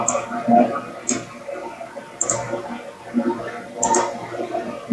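A few faint computer mouse clicks, some in quick pairs, over near-silent room tone.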